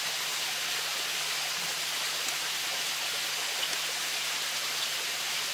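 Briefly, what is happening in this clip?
Steady, even hissing background noise with a faint low hum underneath.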